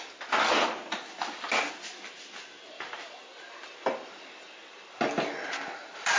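A refrigerator door pushed shut with a thump about half a second in, followed by scattered light knocks on a kitchen counter and two sharp taps near the end.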